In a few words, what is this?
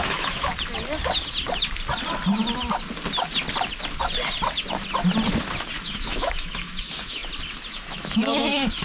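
goat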